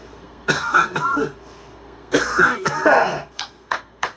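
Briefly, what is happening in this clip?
A man coughing hard in repeated fits after inhaling a large cannabis dab. The coughs come in groups.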